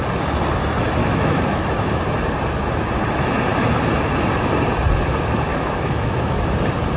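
Steady shore ambience: small waves lapping on a sand-and-rock beach, with wind rumbling on the microphone.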